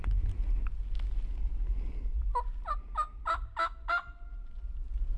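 A bird calling: a run of about six short notes, each a little higher, about three a second, ending in one longer held note.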